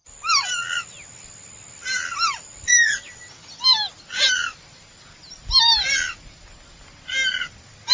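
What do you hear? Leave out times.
Purple gallinule (kalim) calling.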